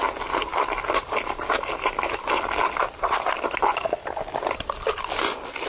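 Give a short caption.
Close-miked ASMR eating: a person biting and chewing a crunchy hard-shell taco, with a dense, continuous crackle of crisp crunches and only brief lulls.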